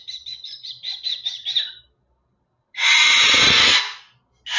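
Moluccan cockatoo giving a quick run of short, high chirps for about two seconds, then two very loud, harsh screeches, each over a second long: its "murder bird" screech.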